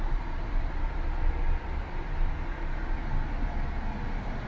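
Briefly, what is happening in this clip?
Daimler Double Six's 5.3-litre V12 idling just after a start, a steady low rumble from inside the cabin.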